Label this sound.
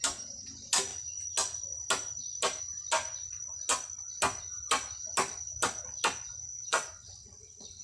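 machete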